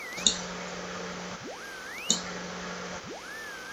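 Audio tone of a vegetative resonance test (VRT) electropuncture measuring device: a faint tone sweeps quickly up in pitch, then levels off and wavers as the reading settles, three times in a row, the first two ending in a click. A low steady hum sounds between the sweeps.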